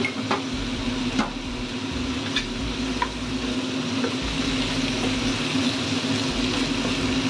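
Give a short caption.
Cabbage, carrots and meatballs sizzling in a nonstick frying pan over a gas burner as a spatula stirs them, with scattered clicks and scrapes of the spatula against the pan. A steady hum runs underneath.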